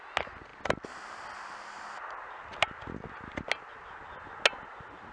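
A formation of Snowbirds CT-114 Tutor jets with a fighter jet, heard as a steady, distant jet hiss. Several sharp clicks and taps sound close to the microphone, and a brief high hiss comes about a second in.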